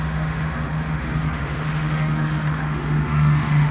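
Piston engines of a three-aircraft warbird formation, a large bomber flanked by two fighters, droning low over the sea and growing louder, with a pulsing beat between the engines in the second half.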